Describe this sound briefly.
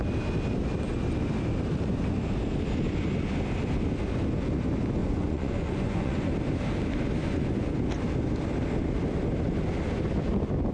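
Steady wind rush and engine drone of a motorcycle riding at highway speed, with a faint high whine that comes and goes.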